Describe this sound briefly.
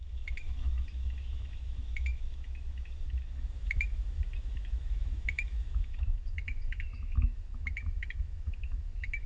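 Small treefrogs calling.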